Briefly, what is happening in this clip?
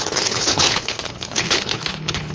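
Newspaper rustling and crinkling as a head of cabbage is wrapped in it.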